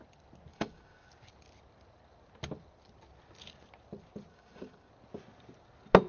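Fiskars PowerGear bypass loppers shearing through thin branches: a series of separate sharp cracks and knocks of wood, with the loudest crack about five and a half seconds in.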